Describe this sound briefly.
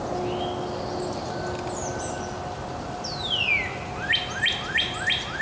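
A songbird singing in the woods.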